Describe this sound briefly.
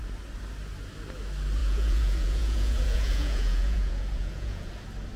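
Street traffic: a vehicle passing.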